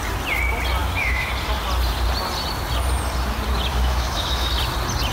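Birds chirping in the garden: two short whistled notes about a second in, then scattered higher chirps, over a low rumble of wind on the microphone.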